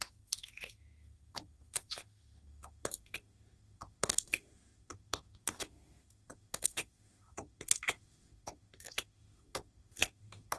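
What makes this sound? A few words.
plastic tray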